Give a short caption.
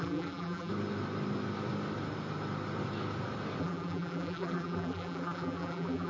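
Electric train running along an elevated track, heard from inside a car with open windows.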